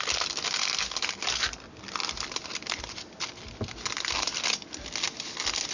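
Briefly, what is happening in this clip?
Clear cellophane packet crinkling as it is unsealed and pulled open by hand.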